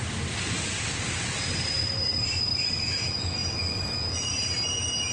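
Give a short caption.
Passenger carriage rolling slowly into a station with a steady low rumble on the rails.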